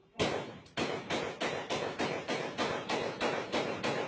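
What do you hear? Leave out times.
Rifles fired into the air in rapid succession.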